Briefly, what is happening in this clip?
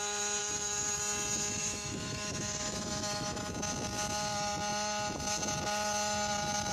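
eirobotix D130 X4 petrol-electric hybrid quadcopter in flight: its combustion engine-generator and rotors make a steady hum that holds one pitch and grows louder as it comes closer.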